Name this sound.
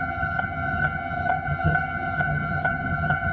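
tram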